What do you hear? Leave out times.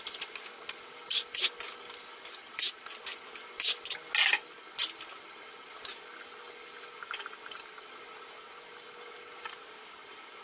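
Metal lid and ladle clinking and scraping against an aluminium pan as a thick chicken stew is uncovered and stirred.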